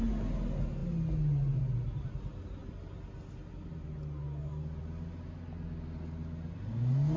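Sports car engine slowing with its note falling, then running low and steady, then revving up sharply and accelerating near the end.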